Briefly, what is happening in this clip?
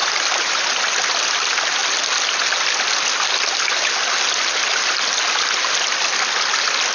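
Shallow stream flowing steadily, a constant rush of water.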